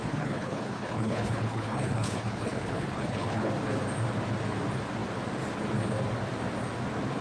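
Steady low background rumble with a faint hum and hiss, and a small tick about two seconds in.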